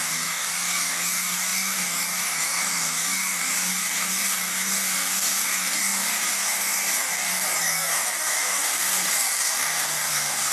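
Supercharged Allison V12 aircraft engine in a modified pulling tractor running flat out under load as it drags the weight sled. A loud, steady drone whose pitch wavers a little and sags slightly near the end.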